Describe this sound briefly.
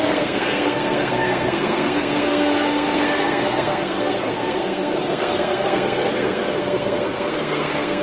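Steady machinery noise from a pit-type gas carburizing furnace installation: a motor's hum with several steady tones over a broad rushing noise.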